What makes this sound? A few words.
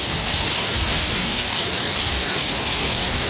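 creek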